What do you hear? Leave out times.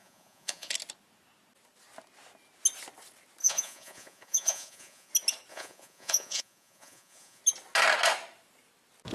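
Toy buses and a plastic toy conveyor loader being handled by hand: scattered clicks, taps and knocks of plastic on plastic.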